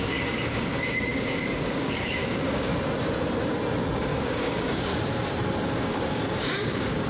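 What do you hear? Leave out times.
Machine-shop noise: the steady drone of running machining equipment.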